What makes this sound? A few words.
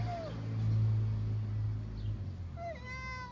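cries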